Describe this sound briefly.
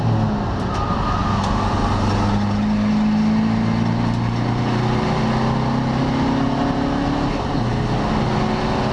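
Škoda Fabia RS race car's 1.9 TDI diesel engine under hard acceleration as it passes by, its pitch rising through each gear and dropping at the shifts.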